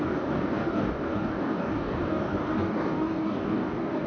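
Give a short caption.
81-717.5/714.5 metro train pulling out of a station.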